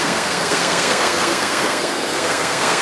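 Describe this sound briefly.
Rough inlet water churning and breaking, with wind buffeting the microphone, and the steady low hum of a Caravelle 17 EBO bowrider's outboard motor underneath.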